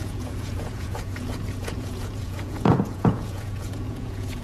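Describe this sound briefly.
Small clicks and taps of a hand driver on the mass airflow sensor's screws as they are started and run in.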